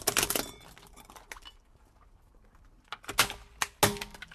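Car tyre crushing black plastic kitchen utensils (a spatula and spoons) on asphalt: a burst of sharp cracking and snapping near the start, then two more cracks about three and a half and four seconds in.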